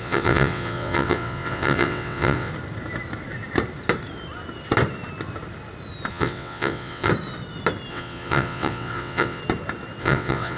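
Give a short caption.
Aerial fireworks display.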